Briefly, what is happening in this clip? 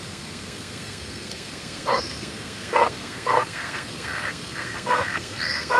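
Kingfisher nestlings begging in the nest burrow as the parent arrives with food.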